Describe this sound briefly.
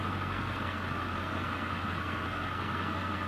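Vehicle engine idling steadily: an even, unchanging low hum.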